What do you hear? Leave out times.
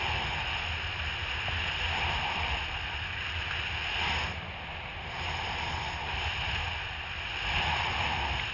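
Wind rushing and buffeting over the camera's microphone as a skydiver descends under an open parachute canopy.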